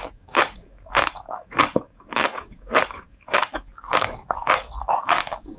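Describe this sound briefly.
Close-up chewing of salted herring roe and black flying fish roe.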